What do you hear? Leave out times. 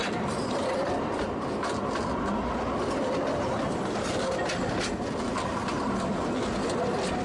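Narrow-gauge railway wagons rolling directly over the rails above the listener: a steady wheel-on-rail running noise with repeated sharp clicks as the wheelsets pass.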